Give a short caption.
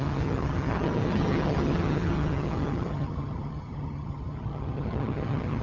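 Small waves breaking and washing up a pebble beach.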